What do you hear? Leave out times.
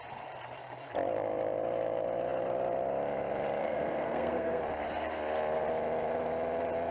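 Small engine of a motorised bicycle running steadily under way.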